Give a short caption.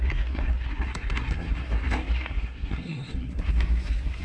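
Bicycle riding along a dirt forest trail: a steady rumble of wind on the microphone, with the tyres crunching over leaves and twigs and frequent small clicks and rattles. A few short high tones sound now and then.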